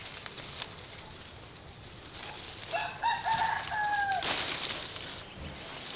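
A rooster crowing once, about a second and a half long, with the call held and then dropping at the end. It is followed straight away by about a second of loud rustling noise.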